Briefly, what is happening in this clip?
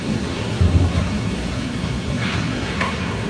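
Steady factory-floor background of machinery hum and hiss.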